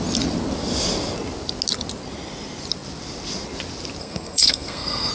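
Twigs snapping and leaves rustling as someone pushes through dense forest undergrowth and fallen branches. There are a few sharp cracks, the loudest about four and a half seconds in.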